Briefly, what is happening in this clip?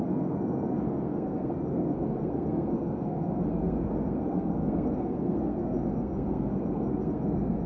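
Steady running noise of a Cleveland RTA Breda light rail car, heard from inside the car: wheels rumbling on the track with the motors under it, and a faint steady high-pitched whine.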